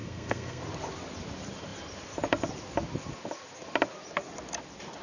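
A small screw being turned by hand into a wooden dowel: a scatter of small irregular clicks and creaks, densest about halfway through. Faint high-pitched chirping goes on in the background.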